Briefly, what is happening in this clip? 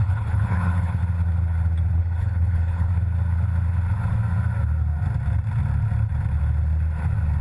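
Rotax Max 125 cc two-stroke single-cylinder kart engine, heard from on board the kart, holding steady high revs along a straight.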